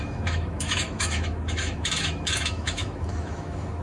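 Small metal nuts being turned by hand onto bolts on a metal rack bracket: a run of short, irregular metallic scrapes and clicks.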